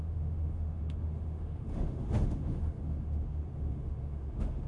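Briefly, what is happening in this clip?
A car driving, heard from inside the cabin through a dash camera: a steady low road and engine rumble, with a few faint ticks.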